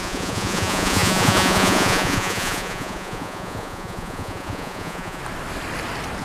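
Sea waves rolling in and breaking close by. One wave's rushing wash swells about a second in, peaks, and fades by about three seconds, leaving a steadier hiss of moving water.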